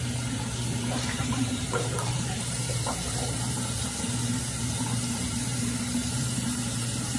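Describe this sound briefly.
Bathroom tap running steadily into a sink.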